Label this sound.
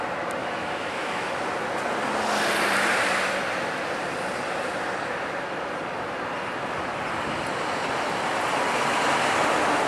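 road traffic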